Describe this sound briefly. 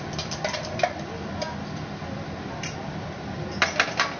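Metal spatula scraping and tapping against a flat griddle (tawa) as pav buns are turned and pressed while toasting, in scattered short clicks over a steady low hum.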